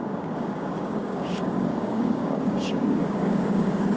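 Riding sound from a motorcycle: a steady rush of wind and road noise with the bike's engine underneath, growing louder as it moves off into traffic.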